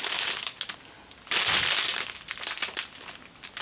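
Clear plastic bag around a folded T-shirt crinkling as it is handled, with the loudest burst of rustling about one and a half seconds in.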